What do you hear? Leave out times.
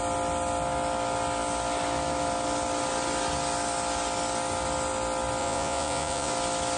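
Pressure washer running with a steady hum while its wide-fan white tip sprays water, rinsing soap foam off a pickup truck's body and windows with a continuous hiss.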